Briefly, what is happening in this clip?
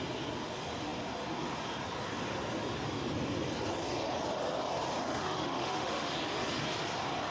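Eurofighter Typhoon's twin EJ200 turbofan engines running at taxi power as the jet taxis past.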